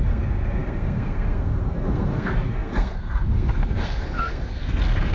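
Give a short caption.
Wind buffeting a camera microphone in flight under a tandem paraglider: a loud, steady, low rumble.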